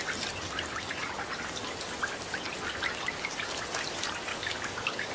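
Steady rainfall: a constant hiss of falling water dotted with many small, irregular drop clicks.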